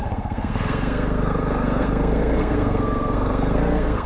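Honda CRF300 Rally's single-cylinder engine running at low revs in first gear, pulling at a steady low rumble. The revs lift slightly about half a second in and dip briefly about three and a half seconds in.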